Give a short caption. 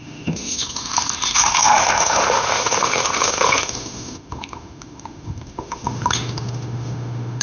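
A spoon stirring a thin soy-based sauce with brown sugar and cornstarch in a glass measuring cup.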